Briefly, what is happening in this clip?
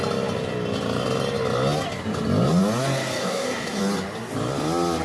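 Enduro dirt bike engine running at fairly steady revs.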